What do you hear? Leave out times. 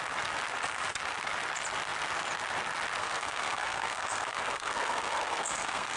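Steady rain pattering on an open umbrella, a dense even crackle that never lets up.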